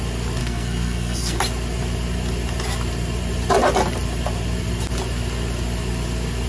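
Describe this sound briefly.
A steady low hum, with a few light clicks and knocks as a foam-board box is handled.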